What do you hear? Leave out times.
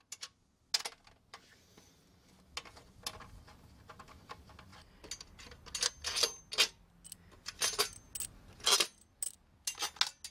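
Irregular sharp metallic clicks and clinks of a hand tool and bolts on the steel top plate of a lithium-ion battery module stack.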